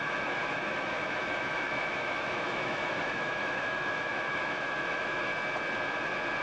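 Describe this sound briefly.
SNECMA Atar 09C turbojet of a Mirage III heard from inside the cockpit, running on the ground.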